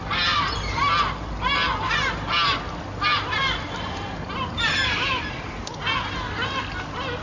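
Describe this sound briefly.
A flock of gulls calling over one another in a dense, unbroken chorus of short cries.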